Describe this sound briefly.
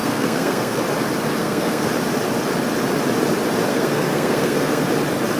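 Steady rushing background noise, even and unbroken, with no distinct knocks or clicks.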